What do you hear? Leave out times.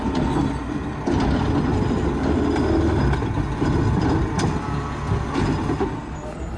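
Mack LR garbage truck with a McNeilus ZR automated side-loader working a pickup: the engine runs and rises and falls in pitch as the hydraulic arm grabs, lifts and dumps a cart.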